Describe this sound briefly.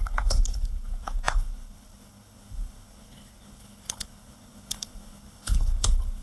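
Typing on a computer keyboard.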